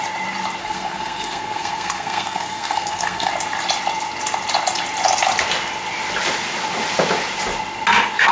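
Water poured into a saucepan of lamb shanks in stock, splashing into the bubbling liquid, with small pops and crackles. Two loud knocks near the end.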